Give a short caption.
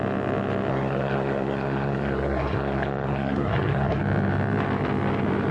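Yamaha R15 V3's single-cylinder engine accelerating hard, its pitch climbing steadily as the bike speeds up, with wind and road noise.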